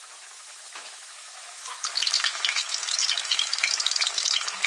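Panko-breaded horse mackerel deep-frying in about 2 cm of hot oil in a frying pan: a soft hiss that turns into loud, dense crackling and sizzling about one and a half seconds in.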